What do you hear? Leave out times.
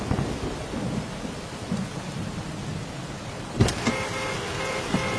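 Heavy rain falling steadily.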